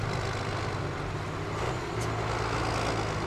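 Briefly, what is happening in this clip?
Off-road vehicle engines running.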